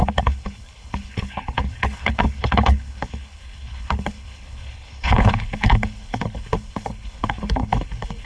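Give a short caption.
Passenger train rolling slowly along the track.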